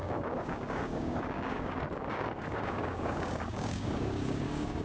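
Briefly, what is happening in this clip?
Quad ATV engine running steadily while riding along a dirt trail, with wind buffeting the microphone.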